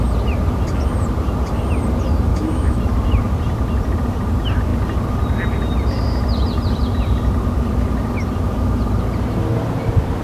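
Short, high bird chirps scattered over a steady low outdoor rumble with a faint hum.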